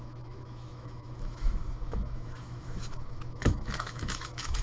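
Trading cards being flipped through by hand, the cards clicking and sliding against each other, with a foil card-pack wrapper crinkling near the end.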